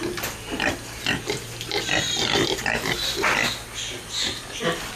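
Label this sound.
pig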